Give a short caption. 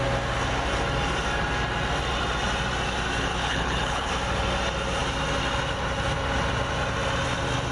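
The 2015 Hyundai HR70C-9 single-drum roller's 84 hp Perkins diesel engine runs steadily as the machine drives around.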